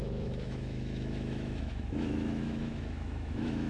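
Yamaha MT-07 689 cc parallel-twin engine, swapped into a Yamaha Raptor quad, running under throttle while the quad is ridden. Its pitch changes about halfway through and again near the end.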